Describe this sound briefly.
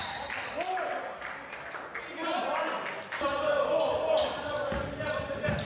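Basketball game sound in a gym: indistinct voices of players and spectators calling out, with a basketball bouncing on the hardwood floor.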